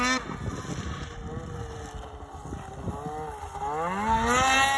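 Snowmobile engine running at high revs, dropping off under half a second in, running lower and unevenly, then revving up again about four seconds in and holding high.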